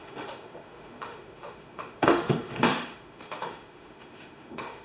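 Scattered clicks and knocks of a cordless drill and hand tools being handled and set down on a wooden work table, with two louder knocks a little over two and about three seconds in.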